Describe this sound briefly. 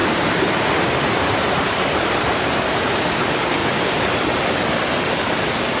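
Steady rushing of waterfalls and cascading water.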